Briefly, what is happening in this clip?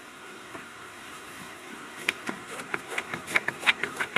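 Yamaha Bravo 250 snowmobile's two-stroke engine being pull-started.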